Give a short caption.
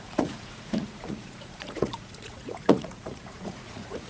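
Water lapping against the hull of a small rowboat, with scattered light knocks and small plinks over a low steady rumble of wind.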